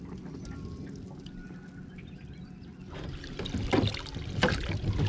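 Water splashing and streaming off a mud-crab pot as it is hauled up out of the creek, getting louder from about two and a half seconds in.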